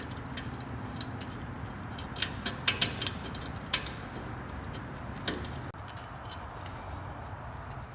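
Small metal clicks and clinks as a bolt is started by hand into the mounting bracket of a slip-on motorcycle muffler; a handful of sharp ticks come in the middle, over a faint steady background.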